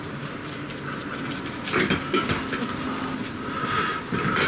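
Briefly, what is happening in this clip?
Bristle brush scrubbing and dabbing acrylic paint onto cartridge paper and working paint on a paper palette. It comes as faint, scratchy rubbing in a few short bursts.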